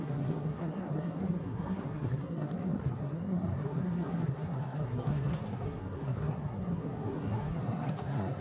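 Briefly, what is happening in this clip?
Postojna Cave's narrow-gauge tourist train running along its track: a steady, loud rumble of wheels on rails.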